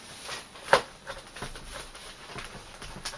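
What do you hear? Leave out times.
Small knife trimming the edges of a leather sheath piece on a cutting mat: light scraping and slicing, with several sharp knocks of the blade and hands on the bench.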